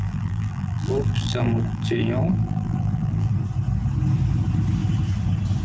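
A steady low background rumble runs under one short spoken word.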